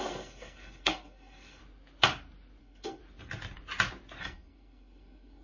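Hands handling a screwdriver and an audio interface on a wooden desk: a brief rub, then a string of sharp clicks and knocks, the loudest a little over one and a half seconds in.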